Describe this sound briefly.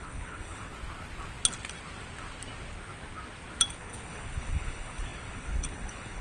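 Irregular light metallic clinks and taps, a spoon knocking against small cut-down aluminium beer-can cups as corn kernels are spooned in, a dozen or so spread unevenly, a few sharper than the rest.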